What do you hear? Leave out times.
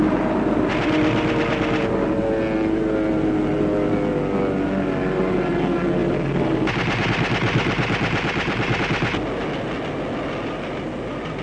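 An air attack on a moving train.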